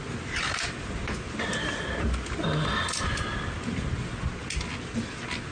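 Hatsan 125 Sniper breakbarrel air rifle being loaded and closed: a series of sharp metallic clicks and knocks with brief ringing. The loudest come about half a second in and around two and a half seconds in, then lighter ticks as the rifle is settled on its bipod.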